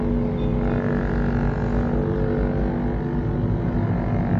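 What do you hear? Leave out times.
Vibracussor percussion therapy device running with a steady electric motor hum as it is worked over the knee.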